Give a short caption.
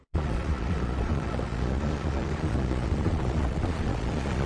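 Motorcycle engine running steadily while riding, with wind and road noise on the microphone.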